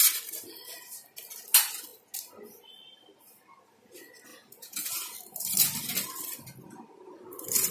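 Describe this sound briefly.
Rustling and scraping handling noise close to the microphone while a cut thermocol (expanded polystyrene) panel is moved about.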